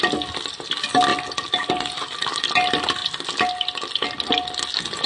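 Hot oil sizzling and crackling as peeled boiled eggs fry in a pressure cooker, with a metal spatula stirring and scraping against the pot about once a second.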